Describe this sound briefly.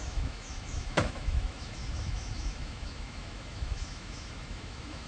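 Outdoor ambience of faint, short high-pitched chirps repeating throughout.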